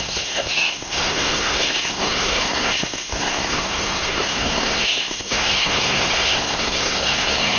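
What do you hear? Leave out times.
A loud, steady hiss-like noise, strongest in a high band, with no clear tune or pitched sound.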